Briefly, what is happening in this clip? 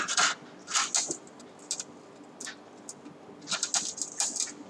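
Irregular small clicks, taps and short scrapes of objects being handled on a tabletop, in three clusters.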